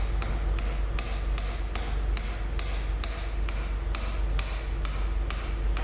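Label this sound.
hammer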